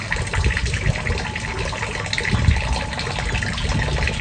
water flowing from a pipe into the sewer
This was water running slowly into the sewer from a pipe. It had a great natural echo.
flow, flowing, fountain, liquid